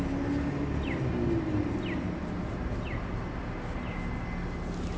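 Downtown street traffic: vehicles running by with a steady low engine hum. A few short high chirps come about a second apart in the first part.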